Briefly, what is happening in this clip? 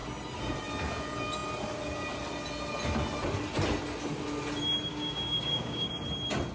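Heil 5000 rear-loader garbage truck running, its hydraulic packer humming steadily while plastic carts are tipped into the hopper with several sharp bangs.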